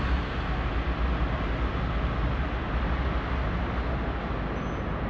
Margarethenhöhe, Essen, Deutschland - essen, laubenweg, tram station
An der Strassenbahnhaltestelle Laubenweg - Der Klang der Ankunft einer Bahn, ein kurzer Halt, die Weiterfahrt. Der Klang verschwindet im allgemeinen Rauschen des Stadtverkehrs.
At a tram station - the arrival of the tram, a short stop and the departure fading into the city traffic sound.
Projekt - Stadtklang//: Hörorte - topographic field recordings and social ambiences